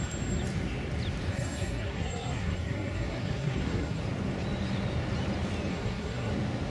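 Steady low diesel rumble from a container ship and its escorting tugboat under way.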